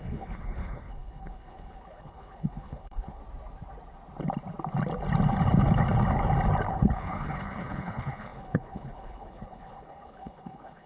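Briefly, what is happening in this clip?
Open-circuit scuba breathing underwater through a regulator: short hissing inhalations through the demand valve alternate with longer rushes of exhaled bubbles, about four breaths.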